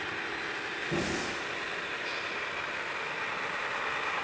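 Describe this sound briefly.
A long consist of HO scale model diesel locomotives running past close by: a steady mechanical hum that swells and eases as the units go by.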